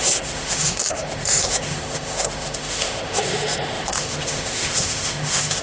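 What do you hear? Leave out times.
A small sheet of origami paper being folded and pinched into creases by hand, rustling and crackling in many short, quiet crinkles.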